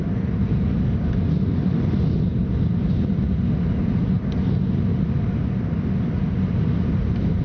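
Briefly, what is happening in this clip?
Steady low rumbling noise with no distinct events, picked up by an outdoor wildlife camera's microphone.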